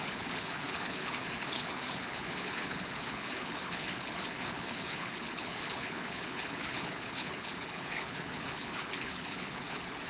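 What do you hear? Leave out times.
Rain shower pouring steadily onto a wet, puddled street, a dense even hiss of falling rain and splashing drops.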